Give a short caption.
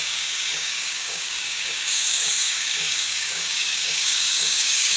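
JR East class C57 steam locomotive letting off steam at departure.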